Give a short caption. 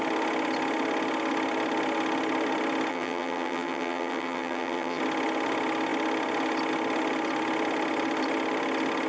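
Home-movie film projector running: a steady mechanical hum and whir with several fixed tones and no change in speed.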